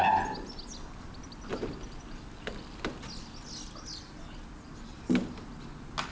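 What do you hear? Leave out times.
Metal side ramp of a horsebox being lowered.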